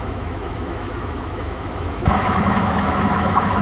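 A faint steady hum, then, after a sudden change about two seconds in, a louder steady rush of water circulating through a Nexus koi pond filter, with a low hum underneath.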